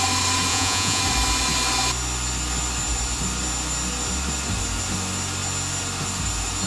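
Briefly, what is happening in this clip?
KitchenAid Professional stand mixer running steadily.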